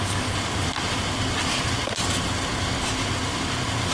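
A few light clicks and taps of stiff card art cards being handled and shuffled: one about a second in and a sharper pair just after two seconds. A faint steady hum runs underneath.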